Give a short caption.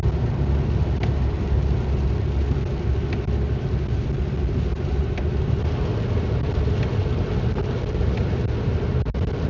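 Inside a car driving on a wet highway in rain: steady tyre hiss on the wet road over a low engine and road hum.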